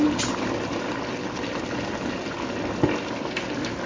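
A pot of yam porridge simmering, a steady bubbling hiss, with a short sharp click about half a second in and a fainter one about three seconds in.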